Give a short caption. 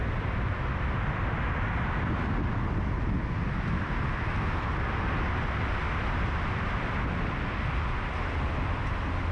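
Car driving on city roads: steady road and tyre noise.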